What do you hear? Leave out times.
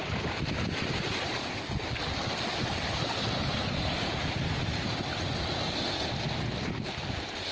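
Shallow sea water washing and lapping over rocks at the shoreline in a steady wash, with wind buffeting the microphone in uneven low rumbles.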